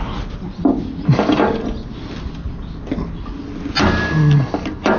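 Hand rivet gun setting a blind (pop) rivet into an aluminium mast: a few sharp clicks as the handle is worked, then a loud snap about four seconds in as the rivet sets, and one more click near the end.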